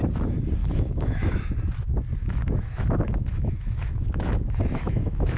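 Wind buffeting a handheld camera's microphone: a loud, continuous low rumble broken by irregular light knocks.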